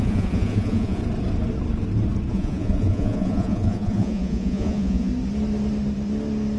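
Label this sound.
racing car engine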